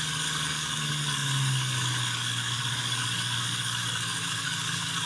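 Homemade brushed DC motor spinning fast with a vibrating hum and a hissing whir above it. The vibration comes from the rotor being out of balance on a bent shaft. The hum drops a little in pitch about one and a half seconds in as the supply voltage is turned down.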